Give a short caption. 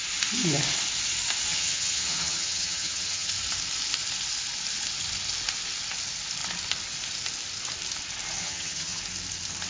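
Butter sizzling under a stuffed garlic bread sandwich on a hot tawa griddle: a steady frying hiss with scattered small crackles.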